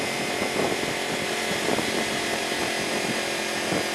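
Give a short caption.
Kawasaki Ninja 300 parallel-twin engine heard from a tank-mounted camera, running under way.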